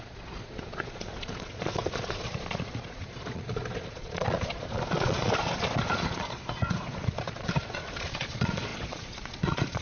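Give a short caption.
Irregular sharp knocks and clinks, several close together in places, over a steady hiss.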